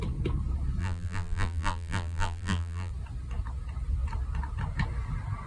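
Wooden chopsticks tapping against a metal food can: a run of faint light clicks, about three or four a second, loudest around two seconds in and thinning out later, used to call a dog to its food.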